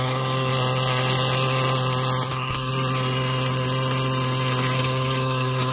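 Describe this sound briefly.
Automatic wire-fed arc welding machine running a weld around a hydraulic cylinder rod's rod end: a steady electrical hum with a constant hiss over it.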